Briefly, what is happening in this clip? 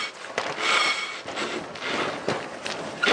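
Wind buffeting the microphone and a sailboat's luffing headsail flapping and rustling.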